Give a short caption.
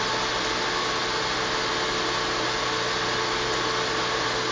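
Metal lathe running steadily at low speed: an even motor hum with a few constant tones as the spindle turns the work onto a half-inch-20 tap held by a ratchet.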